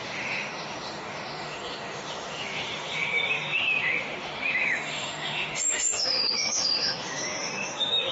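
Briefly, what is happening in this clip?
Birds chirping and calling, many short notes and quick trills coming in irregular bursts over a steady background hiss.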